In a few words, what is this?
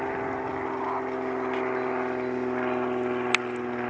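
engine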